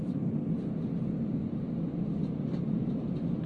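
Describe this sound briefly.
Jet airliner cabin noise from a window seat on landing approach: a steady low rumble of engines and air rushing past the fuselage, with a few faint ticks.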